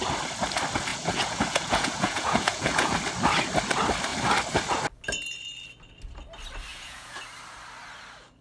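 A dog leaping and bounding through pond water, throwing up repeated splashes in quick succession. The splashing cuts off suddenly about four and a half seconds in, leaving only faint sound.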